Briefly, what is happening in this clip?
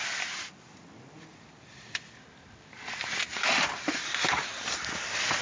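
Scraping and rustling from someone getting under a pickup truck, with handling noise on the camera and a few sharp clicks.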